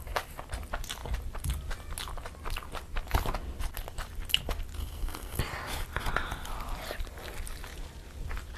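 Close-miked mouth sounds of biting into and chewing puri soaked in spicy egg masala: a string of irregular soft clicks and smacks.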